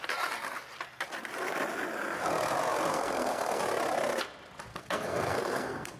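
Skateboard wheels rolling on asphalt with a steady rumble, broken by a few clacks of the board. The rolling drops off briefly near the end, then a single sharp clack of the board.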